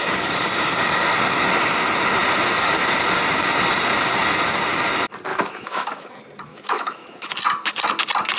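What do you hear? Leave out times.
Gas torch hissing steadily as it heats seized, rusted exhaust manifold studs to free them.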